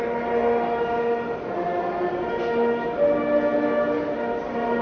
Jagd und Hund, Dortmund 2012
jagd, messe, jagdhörner, geocaching